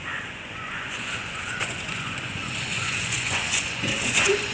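A thin stick scraping and rustling over dry leaves and dusty concrete, with light scratchy ticks that come more often in the last second or so.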